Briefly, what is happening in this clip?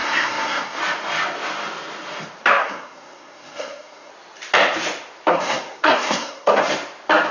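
A small hand tool scraping and shaving the edge of a hardwood frame.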